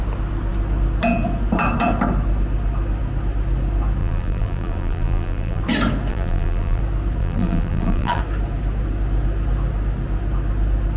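Metal parts of a lever espresso machine's group head clinking as they are handled: a few sharp clinks about a second in, a louder one near the middle and a fainter one a couple of seconds later. A steady low hum runs underneath and cuts off shortly before the end.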